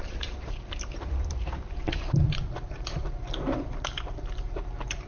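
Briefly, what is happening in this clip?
Close-miked chewing and wet mouth sounds of someone eating rice and egg curry by hand, with many small clicks. A few louder smacks come through.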